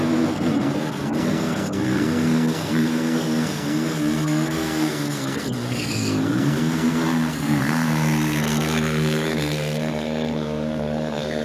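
Stunt motorcycle's engine revving hard, its pitch dipping and climbing again and again, then held high and steady for the last few seconds.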